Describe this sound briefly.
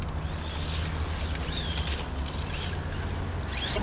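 Tamiya TT-01D radio-controlled drift car's electric motor whining, rising and falling in pitch as the car speeds up and slows while sliding around, over a steady low rumble.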